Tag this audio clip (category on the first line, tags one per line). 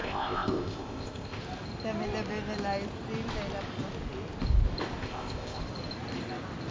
Soundscapes > Urban
recording
park
walk
field